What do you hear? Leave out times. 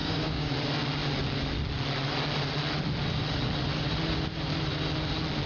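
Hexacopter's electric motors and propellers humming steadily in flight.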